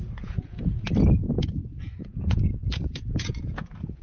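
Hatchet splitting small sticks into kindling: a run of sharp wooden knocks, roughly every half second, over wind rumbling on the microphone.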